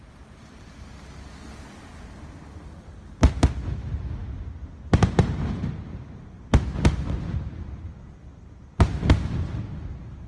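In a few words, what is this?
fireworks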